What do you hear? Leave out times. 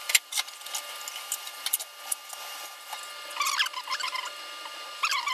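A pan of water with chicken wings and bay leaves heating up to a rolling, foaming boil: steady bubbling crackle with many small pops.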